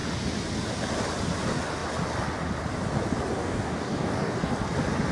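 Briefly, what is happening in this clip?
Wind buffeting the microphone over the wash of small waves at the shore, a steady noisy rumble.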